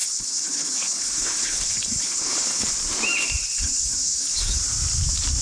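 Footsteps pushing through bush undergrowth, as uneven low thuds that start about halfway in and get heavier, over a steady high hiss. There is a sharp snap right at the start and a short high whistled call about halfway through.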